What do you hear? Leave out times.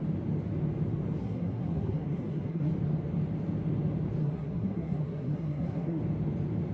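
A steady low mechanical hum, like a motor or fan running.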